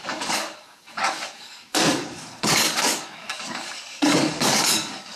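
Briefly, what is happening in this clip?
Basketballs repeatedly thudding against the backboard and rims of a two-hoop arcade basketball machine and dropping back onto its ramp. The impacts are irregular, coming in quick clusters with short gaps.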